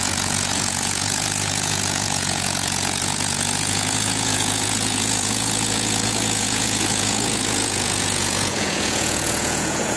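Diesel farm tractor engine running steadily at close range, a constant low engine drone that shifts slightly about eight and a half seconds in.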